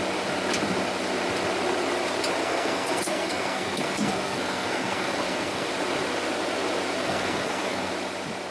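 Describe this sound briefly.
Steady background hiss with a low hum, broken by a few light clicks.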